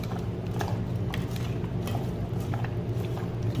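Hands mixing raw mutton pieces in a bowl: irregular small wet clicks and squishes.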